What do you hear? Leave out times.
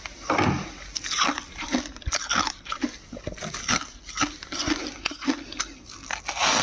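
Dry, flaky freezer frost being bitten and chewed: a dense, irregular series of crisp crunches.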